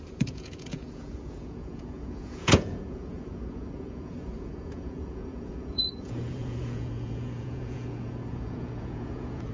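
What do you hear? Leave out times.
Microwave oven shut with a sharp click; a short beep follows, and the oven starts running with a steady low hum, all over the ship's constant low rumble.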